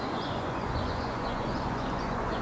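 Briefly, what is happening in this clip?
Outdoor ambience: many short, high bird chirps over a steady background rush.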